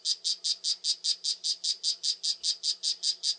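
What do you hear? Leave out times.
Strawberry poison dart frog (Oophaga pumilio) giving its advertisement call.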